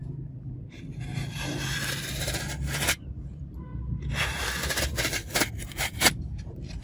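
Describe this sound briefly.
A spring-steel butterfly knife blade slicing through a block of green foam in about nine short, scratchy strokes.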